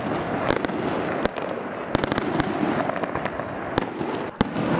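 Aerial fireworks display: a dense, continuous crackle with sharp bangs scattered throughout, several in quick succession a little after two seconds in.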